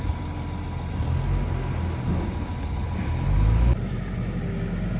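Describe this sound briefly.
Heavy diesel engine running steadily.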